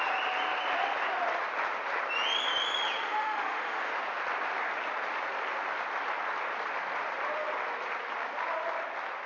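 Audience applauding, the clapping slowly dying down, with a short shrill whistle over it about two and a half seconds in.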